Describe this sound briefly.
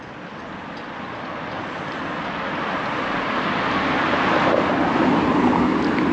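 A motor vehicle on the road.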